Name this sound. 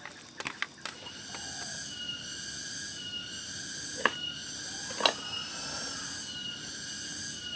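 kitchen knocks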